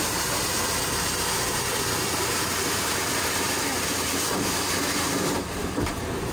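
Carpet-cleaning hot water extraction wand hissing steadily as it sucks air and water through the carpet, then cutting off sharply about five and a half seconds in.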